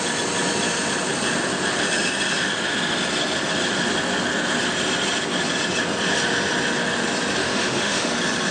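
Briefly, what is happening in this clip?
Bandsaw with a 1/4-inch, 6-teeth-per-inch blade running and sawing steadily through thick wood as it cuts a 1.5-inch round dowel out of a board.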